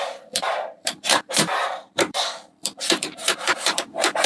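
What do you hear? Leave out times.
Small magnetic balls (neodymium magnet spheres) clicking and snapping together as blocks of them are pressed onto a structure. The sharp clicks come irregularly, often in quick pairs or clusters, with softer rattling of the balls between them.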